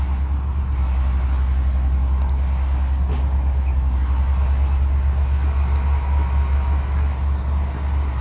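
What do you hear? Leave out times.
Heavy diesel earthmoving machinery, a bulldozer with dump trucks, running steadily with a deep low engine drone.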